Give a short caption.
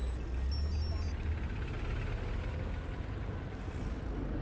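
Street traffic noise heard while cycling alongside a queue of cars, with wind rumbling on the microphone.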